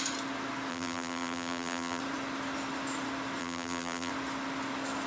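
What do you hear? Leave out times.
Hand-chain hoist being hauled to lift a heavy angle plate: the chain rattles and clicks through the hoist in three long spells. A steady hum runs underneath.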